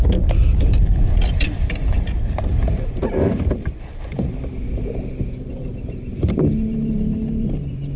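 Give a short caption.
Wind buffeting the microphone, with sharp clicks and knocks from handling the rod and reel.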